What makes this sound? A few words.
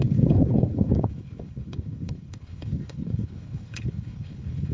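hoe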